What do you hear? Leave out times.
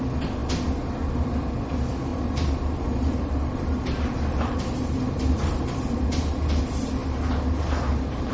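Chalk writing on a blackboard: scattered short taps and scratches, over a steady low hum.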